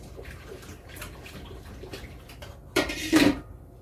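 Kitchen prep noises at a counter: faint knocks and rustles, then a short, louder noisy rush about three seconds in.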